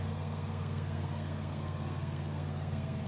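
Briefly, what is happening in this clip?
Freshly rebuilt Ford 360 FE V8 catching and running at a fast idle, set too high. Its revs swell briefly.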